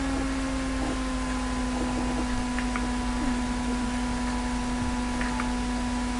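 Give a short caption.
A steady machine hum at one pitch that holds level throughout, with a few faint clicks over it.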